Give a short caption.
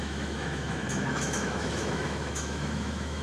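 Loud, steady street noise with a traffic rumble.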